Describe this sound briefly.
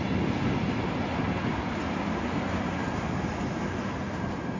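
Freight train of covered sliding-wall wagons rolling past at speed, a steady rumble of wheels on the rails.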